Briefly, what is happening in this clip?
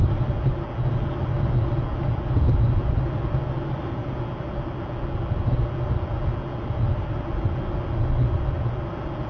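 Low, gusting rumble of wind buffeting an outdoor camera microphone.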